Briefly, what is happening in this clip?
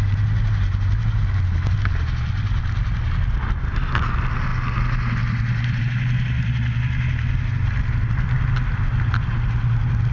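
Low, steady drone of a towing motorboat's engine heard underwater, with water rushing past the camera.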